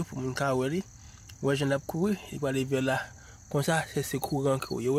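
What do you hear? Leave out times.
Crickets chirring in a steady high band, under stretches of a voice talking that come and go.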